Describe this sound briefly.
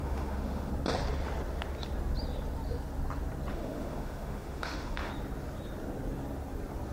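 Outdoor baseball practice ambience: a few sharp knocks of baseballs being hit or caught.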